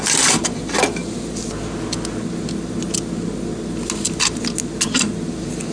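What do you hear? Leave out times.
Small plastic containers of slime toppings being handled: scattered clicks and taps of lids and boxes.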